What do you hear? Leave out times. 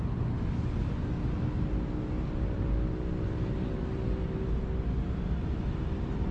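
Road traffic: a steady wash of cars going by.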